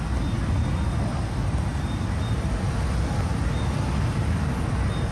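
Gas fire pit burning with a steady low rumble of flame, with a single small click just after the start.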